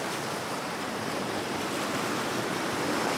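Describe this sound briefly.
Ocean waves.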